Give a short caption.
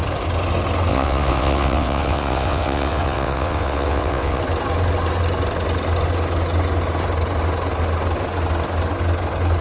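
Belarus tractor diesel engine running steadily, with no change in speed.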